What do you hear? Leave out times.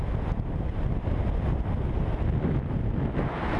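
Wind buffeting a GoPro's microphone as a bicycle coasts fast downhill on asphalt: a steady, loud rumbling rush.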